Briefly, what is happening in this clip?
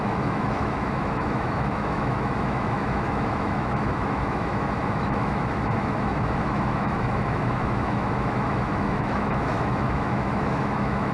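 Steady cabin noise inside an Airbus A320 as it moves back from the gate: an even rush of air and machinery with a low hum and a faint high whine, no change in level throughout.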